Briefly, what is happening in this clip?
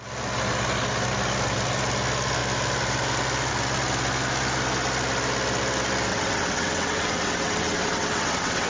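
Diesel engines of an Ursus C-360 tractor and a Bizon Z056 combine harvester running at a steady speed.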